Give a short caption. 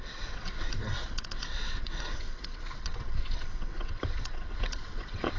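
Handling noises as gloved hands unhook a lure from a flounder on a paddleboard: scattered short clicks and knocks over a steady low rumble and hiss.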